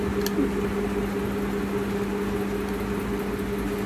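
Steady electric motor hum, with a few faint light clicks about half a second in.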